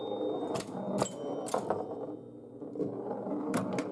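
1973 Gottlieb Home Run electromechanical pinball machine running a game: irregular sharp clicks and clacks from its relays, coils and score mechanisms, three in the first two seconds and two more near the end, over a steady electrical buzz from something in the machine holding on when it shouldn't.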